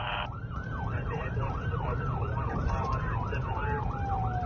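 Emergency vehicle siren in a fast yelp, sweeping up and down about three times a second, heard from inside a moving response vehicle over engine and road rumble. A second, slower siren tone falls steadily through the middle and starts rising again near the end.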